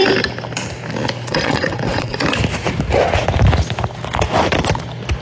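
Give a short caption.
Close handling noise from a hand puppet rubbed and bumped against the recording device: scattered clicks and knocks.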